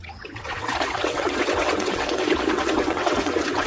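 Water sloshing and splashing in a plastic tub as a muddy plastic toy is swished through it by hand to wash the mud off. The sound builds over the first second, holds steady, then cuts off abruptly at the end.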